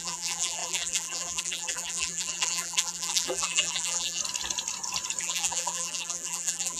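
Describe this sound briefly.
Thick masala gravy bubbling in a kadai.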